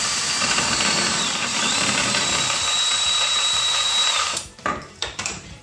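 Cordless drill spinning the armature of a Hitachi wet-and-dry vacuum motor while sandpaper is held against the commutator to clean it. The steady whine dips briefly about one and a half seconds in, then holds. The drill stops about four and a half seconds in, followed by a few knocks of handling.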